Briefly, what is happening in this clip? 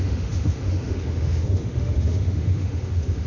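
Thunderstorm: rain falling, under a low rumble that swells and fades.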